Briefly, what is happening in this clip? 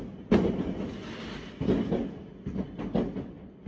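New Year fireworks going off: a dense, irregular run of sharp bangs and cracks, some overlapping.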